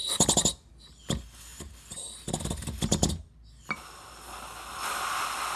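Compressed-air blow gun pressed into a brake caliper's fluid port: a few short, sharp bursts of air, then a steady hiss from about three and a half seconds in that grows louder a second later. The air is pressurizing the caliper bore to inflate the new dust boot so it can be seated over the piston.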